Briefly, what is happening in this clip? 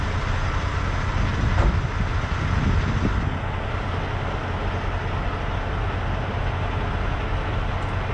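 Semi-truck's diesel engine idling steadily beside its trailer.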